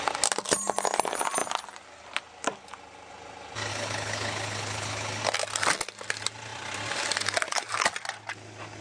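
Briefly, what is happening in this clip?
A car tyre rolls onto small plastic toy vehicles and crushes them: several bursts of plastic cracking and crunching, with a car engine idling between them.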